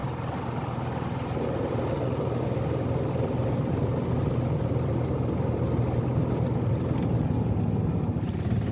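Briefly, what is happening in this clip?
Auto-rickshaw engine running while under way.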